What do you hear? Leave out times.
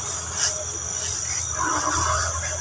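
Night insects such as crickets chirring in a steady high-pitched chorus.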